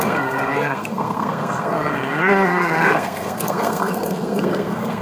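Dogs growling and whining during a playful tug-of-war, in drawn-out calls that rise and fall in pitch. The sound cuts off suddenly near the end.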